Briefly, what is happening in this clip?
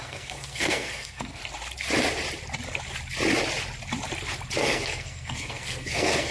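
Water being bailed out of a shallow muddy ditch with a plastic container.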